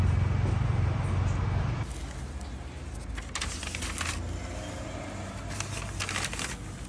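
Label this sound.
traffic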